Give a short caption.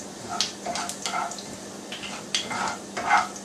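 A slotted spoon stirring spluttering mustard and cumin seeds in hot oil in a non-stick frying pan.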